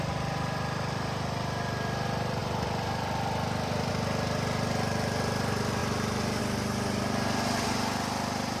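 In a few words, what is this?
lawn tractor engine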